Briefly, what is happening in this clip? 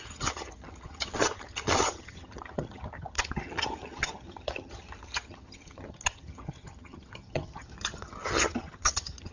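A person biting and chewing chicken, with many short, irregular smacks and crunches.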